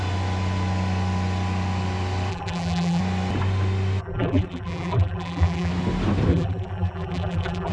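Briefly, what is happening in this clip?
Bobcat MT100 mini track loader's diesel engine running steadily under load while it carries and lifts a large concrete slab. Late on, a few knocks and scrapes as the slab is tipped into a dump truck bed.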